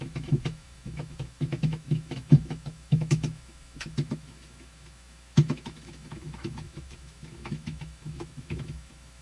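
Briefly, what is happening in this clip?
Typing on a computer keyboard.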